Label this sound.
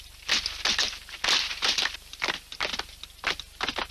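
footsteps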